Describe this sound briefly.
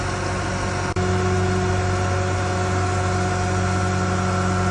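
2007 Sterling compactor garbage truck's diesel engine running steadily, with a constant hydraulic whine over it while the rear tailgate is raised.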